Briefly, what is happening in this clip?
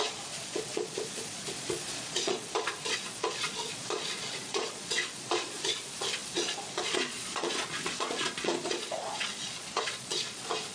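Metal ladle scraping and knocking against a metal wok as egg fried rice is stir-fried, over a steady sizzle.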